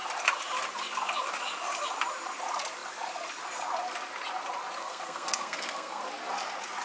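Feral pigeons pecking seed off a tiled ledge and scuffling over the food: a rapid, irregular patter of light clicks and taps.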